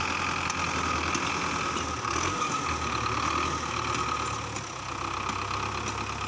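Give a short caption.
Belarus 510 tractor's diesel engine running steadily as its front loader works.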